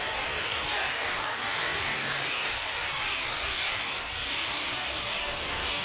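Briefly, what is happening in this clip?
Boeing 787-8 airliner's jet engines during the landing roll on a wet runway: a steady rushing noise.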